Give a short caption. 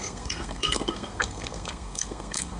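A person chewing a mouthful of baked casserole, with many irregular sharp wet mouth clicks and smacks.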